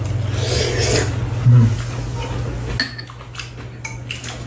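Eating at a table: a rustly chewing noise in the first second, a short low vocal sound just under two seconds in, then metal spoons and chopsticks clicking lightly against bowls through the second half.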